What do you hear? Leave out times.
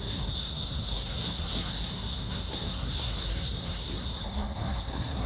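Insects chirring in a steady, high-pitched drone.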